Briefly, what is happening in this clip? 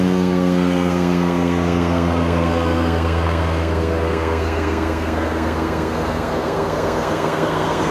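John Deere knuckleboom log loader's diesel engine running steadily as the machine works.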